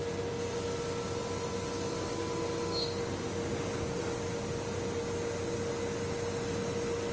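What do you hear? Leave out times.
Castaly PRO 510 CNC router running, with a steady whine over a continuous rushing noise and fainter tones that come and go.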